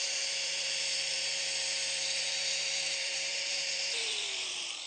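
Angle grinder running at full speed, shaving a corner of an acrylic sheet into a rounded radius with a steady whine. About four seconds in it is switched off, and the whine falls in pitch as the disc spins down.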